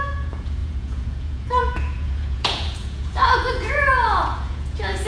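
A woman's high-pitched voice giving a few short calls to a dog, then one longer drawn-out call that rises and falls, with a single tap about two and a half seconds in and a steady low hum underneath.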